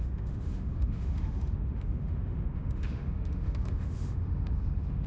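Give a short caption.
Wind buffeting an open microphone as a steady low rumble, with a few faint clicks and knocks of handling.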